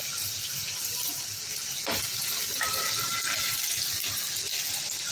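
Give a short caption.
Potato smileys deep-frying in hot oil: a steady sizzling hiss, with a few light clinks of a steel spoon against the pan as they are turned.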